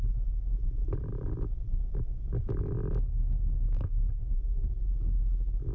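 Steady low rumble of a car being driven, heard from inside the cabin. A few short pitched sounds and light knocks come over it.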